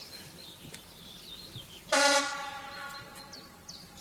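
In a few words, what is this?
train horn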